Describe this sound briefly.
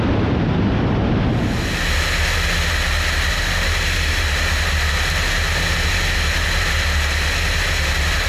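Steady rush of wind and drone of a Europa light aircraft's engine in cruise flight, picked up by a camera on the wing.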